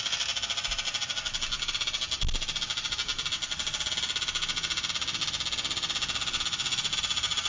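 A loud engine running close by at a steady, fast pulsing beat, with one sharp thump about two and a half seconds in.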